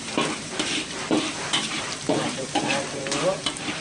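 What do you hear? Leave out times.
Sliced shallots and minced garlic sizzling in hot oil in a wok while a metal spatula stirs them.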